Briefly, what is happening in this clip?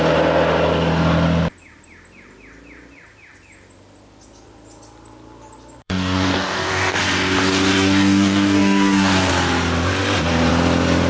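BMW R1100GS air-cooled flat-twin engine heard from the roadside as the motorcycle is ridden hard through bends: several separate passes, each cut off abruptly, the engine note rising and falling with throttle and gear changes.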